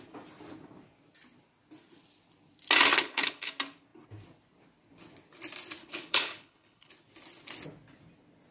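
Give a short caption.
Small decorative aquarium pebbles dropped and poured into an empty plastic tub, clattering on the plastic floor and against each other in several bursts.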